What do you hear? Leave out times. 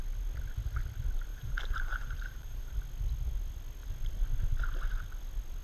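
Kayak paddle strokes in calm water.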